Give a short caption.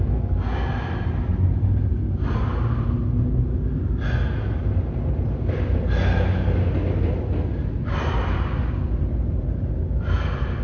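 A man breathing hard from exertion during a shadow-boxing interval.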